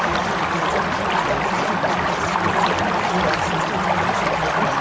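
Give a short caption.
Steady rushing of flowing water, even and unbroken, with faint low steady tones underneath.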